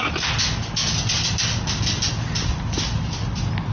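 A macaw gives a short call right at the start, followed by a run of sharp clicks and taps as the parrots' beaks and claws work a stone on a metal mesh table.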